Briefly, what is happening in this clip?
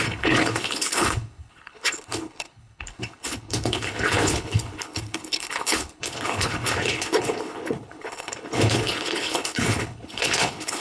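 Hands squishing and kneading a big mass of mixed slime studded with plastic beads: wet squelches with many sharp crackling clicks and pops, in uneven bursts with a few brief pauses.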